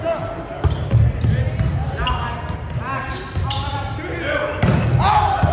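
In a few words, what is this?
ball bouncing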